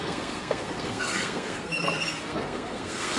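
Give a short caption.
Passenger cars of a diesel-hauled train rolling along, wheels clicking over the rail joints.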